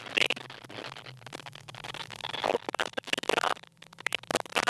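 Cabin noise of a Mitsubishi Lancer Evo X rally car at speed on a snowy stage: irregular scratchy crackles and clicks over a low hum, picked up by the crew's intercom microphone.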